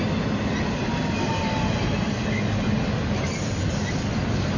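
Double-stack intermodal freight train of well cars loaded with containers rolling past: a steady rumble of steel wheels on rail, with a faint wheel squeal between about a half and one and a half seconds in.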